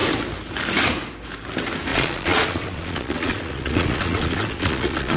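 Brown paper mailer envelope being pulled and torn open by hand, the paper crinkling in a series of sharp rustling bursts.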